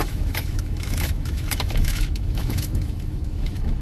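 Car cabin with a steady low engine rumble and scattered sharp light clicks and rattles.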